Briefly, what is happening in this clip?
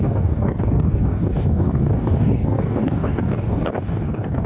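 Wind buffeting the microphone of a moving vehicle, over its engine and road noise, steady and loud throughout.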